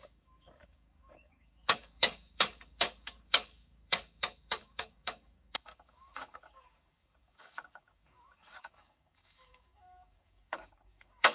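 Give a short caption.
Machete chopping bamboo.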